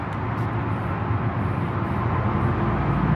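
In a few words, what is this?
machine noise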